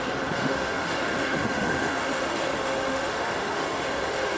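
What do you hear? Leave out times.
Amtrak Amfleet passenger cars passing at speed, a steady rumble and clatter of wheels on rail.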